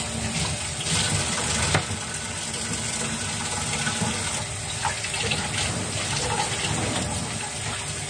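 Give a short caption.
Kitchen tap running steadily into the sink while slices of lotus root are rinsed by hand in the stream, with light handling clicks.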